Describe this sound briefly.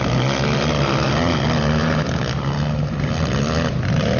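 Several racing quads (over 450 cc) running on a dirt track, their engines revving up and down as they accelerate and back off, overlapping one another.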